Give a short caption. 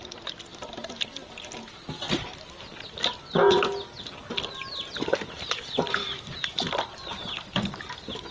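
Wet squelching and slapping of hands kneading chicken pieces in a thick marinade in an enamel bowl, in irregular bursts.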